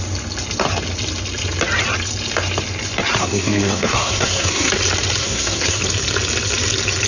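Browned onions and whole spices sizzling in an Instant Pot's inner pot on sauté mode, with a metal spoon clicking and scraping against the pot a dozen or so times as mint leaves are pushed in and stirred.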